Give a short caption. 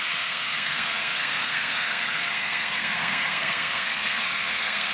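Loud steady hiss of steam escaping from the steam locomotive LNER A4 4498 Sir Nigel Gresley. It starts suddenly and carries on without a break.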